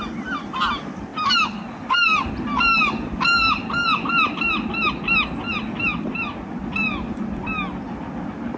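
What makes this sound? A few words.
gull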